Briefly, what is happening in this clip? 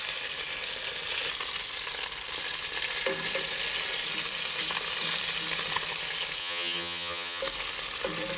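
Chicken drumsticks frying in hot oil in a cast-iron Dutch oven.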